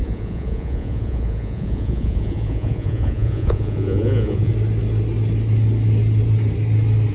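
Sailboat's auxiliary motor running steadily with a low hum, over wind and water noise.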